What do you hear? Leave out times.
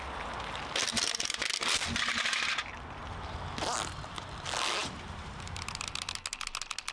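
Plastic toys cracking and crunching one after another as a car's tyre rolls over them.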